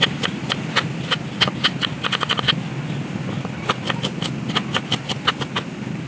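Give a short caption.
Kitchen knife slicing ginger root on a wooden board, the blade tapping the board in quick runs of strokes with short pauses between them.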